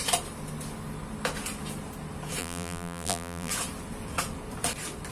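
A wooden spoon stirring strawberries in sugar syrup in a stainless steel pot. It is faint, with a few soft clicks and knocks spaced through it.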